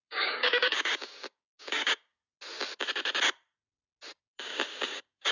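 Spirit box app on a phone sweeping through radio frequencies, putting out about six short, uneven bursts of radio static and garbled fragments, each cut off sharply into silence by the app's noise gate.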